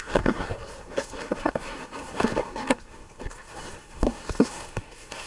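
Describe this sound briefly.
Handling noise: irregular light knocks and taps, with some rustling, as packaged items are moved about and lifted out of a box.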